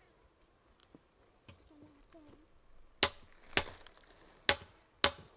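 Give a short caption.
Sharp chopping strikes on green bamboo. A few single blows come first.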